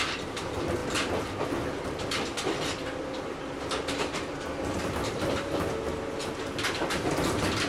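Ohmi Railway 800 series electric motor car (ex-Seibu 401 series) running between stations, heard from inside the car. A steady rumbling running noise carries a low steady tone, and the wheels clack over rail joints at irregular intervals.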